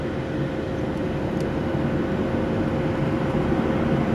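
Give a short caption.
Steady in-flight cabin noise of a Boeing 737-700 heard inside the cabin: the drone of its CFM56-7B turbofan engines and the rush of air past the fuselage, with a constant mid-pitched hum tone on top.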